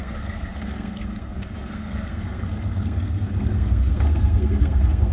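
Small fishing boat's motor running steadily under way, with churning water around the hull, growing louder about three seconds in.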